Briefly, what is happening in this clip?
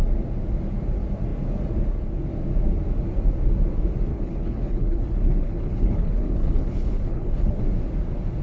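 Steady low road rumble inside the cabin of a 2021 Tesla Model Y driving on an asphalt highway: tyre noise with wind.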